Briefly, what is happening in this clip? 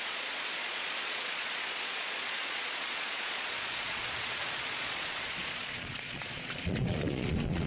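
Steady rain falling, an even hiss.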